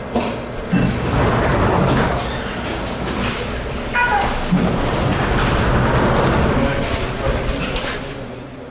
Oststadt, Hannover, Deutschland - Cash machine room